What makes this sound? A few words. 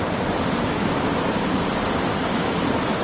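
stream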